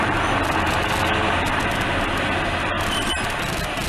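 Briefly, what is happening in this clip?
Steady engine hum and road noise heard from inside a moving vehicle's cab.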